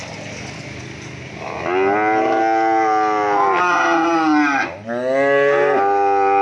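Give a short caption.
Cattle mooing.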